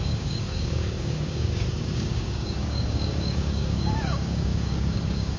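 An insect, cricket-like, chirps steadily at a high pitch, about four pulses a second, over a constant low outdoor rumble. About four seconds in, a single short squeak with a falling pitch.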